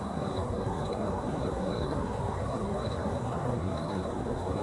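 Steady low rumble of a distant BNSF double-stack freight train rolling through town, heard from high above. Short, high chirps repeat over it about twice a second.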